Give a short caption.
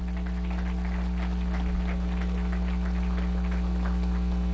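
Steady electrical mains hum with its overtones.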